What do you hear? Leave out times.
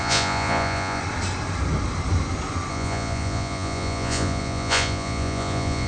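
Toyama Chihō Railway 14760-series electric train running, heard from inside.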